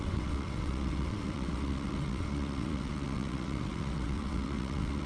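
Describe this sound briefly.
Rolls-Royce Trent 800 turbofan engines of a Boeing 777 running at low power as the airliner taxis, heard from inside the cabin: a steady rumble with a constant high whine.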